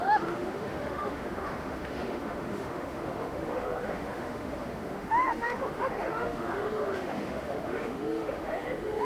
Oyonnax, France - Lac Genin (Oyonnax - Ain)
Lac Genin (Oyonnax - Ain)
Dernier week-end avant la rentrée scolaire
Le soleil joue avec les nuages, la température de l'eau est propice aux baignades
la situation topographique du lac (dans une cuvette) induit une lecture très claire du paysage sonore.
ZOOM F3 + Neuman KM184
Auvergne-Rhône-Alpes, France métropolitaine, France, August 2022